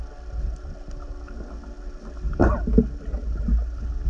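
Underwater audio from a camera moving through water: a steady low rumble of water against the housing, with one brief louder swish a little past halfway.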